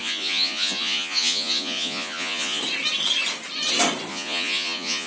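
Many small cage finches chirping and twittering continuously, with a couple of brief rustles from handling.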